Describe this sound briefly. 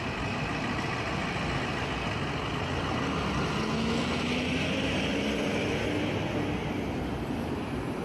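City street traffic running steadily.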